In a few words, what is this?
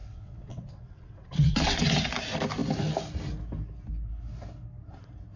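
scraping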